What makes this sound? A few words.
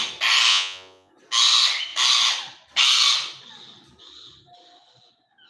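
parakeet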